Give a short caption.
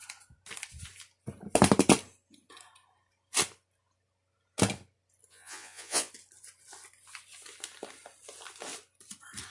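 Paper mail packaging and tape being torn and crinkled by hand in irregular stretches, with a number of sharp clicks and knocks in between.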